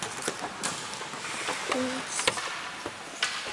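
Ice hockey play in a rink: a steady hiss of skates on ice, with a few sharp clacks of sticks and puck.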